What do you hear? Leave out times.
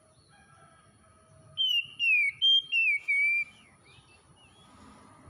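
Oriental magpie-robin singing.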